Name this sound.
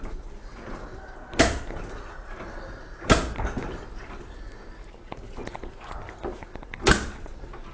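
kick-starter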